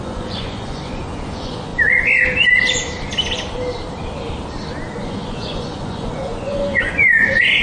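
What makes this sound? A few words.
bird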